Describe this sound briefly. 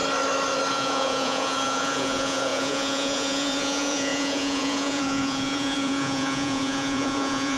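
Electric food processor running at full speed, its blades chopping celery, parsley and carrot into a paste. A loud, steady motor hum holds one pitch throughout, over the churning of the vegetables.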